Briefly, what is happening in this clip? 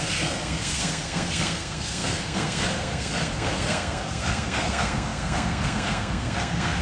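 Ol12 steam locomotive pulling a passenger train away: hissing steam and exhaust chuffs over the rumble of the running gear and coaches.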